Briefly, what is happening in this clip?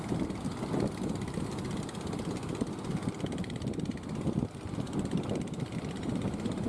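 Heavy surf breaking and washing up the beach, a loud, steady rumbling roar with wind on the microphone.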